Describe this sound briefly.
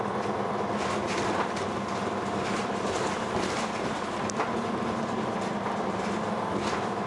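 Dennis Arrow double-decker bus heard from inside the passenger saloon while under way: the diesel engine and drivetrain running steadily, with frequent clicks and knocks from the bodywork and fittings.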